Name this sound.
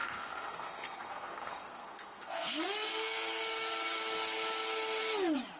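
ducted fan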